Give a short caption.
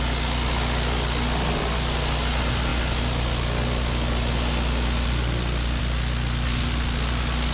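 Gas pressure washer's engine running steadily, with the even hiss of the high-pressure water spray over it.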